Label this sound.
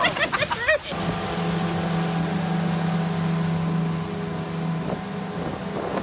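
motorboat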